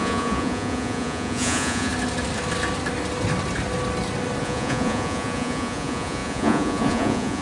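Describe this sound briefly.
Fully automatic horizontal hydraulic baler running: its motor and hydraulic pump make a steady mechanical hum.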